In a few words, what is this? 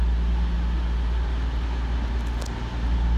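diesel train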